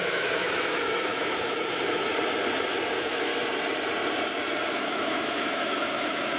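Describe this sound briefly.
Turbine-powered scale model Lama helicopter in flight: its small gas turbine gives a steady high-pitched whine over a loud rushing noise. The sound slowly swells and wavers as the helicopter moves about overhead.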